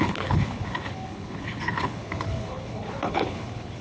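Handling of a plastic Dilophosaurus toy and its cardboard box as it is lifted out: scattered light clicks and rustles, with a couple of sharper clicks near the end.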